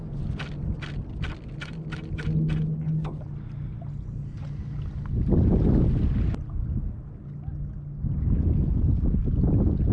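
Wind buffeting the microphone in loud low gusts, about halfway through and again near the end. In the first few seconds there is a quick run of light clicks, about three a second, over a steady low hum.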